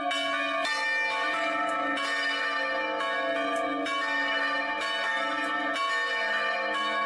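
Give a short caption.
Several bronze church bells swinging and ringing together in a peal, heard up close in the belfry, their strokes overlapping continuously.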